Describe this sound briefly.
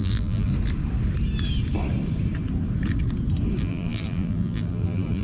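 Outdoor ambience on the water: a steady high insect chirring.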